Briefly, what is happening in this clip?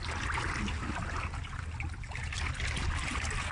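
Seawater sloshing and trickling among shoreline rocks in irregular, shifting washes with small splashes, over a steady low wind rumble on the microphone.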